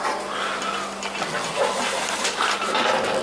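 Pop-up roof being lowered by hand onto its steel frame on gas struts: faint rubbing and creaking noises, with a few light knocks in the second half.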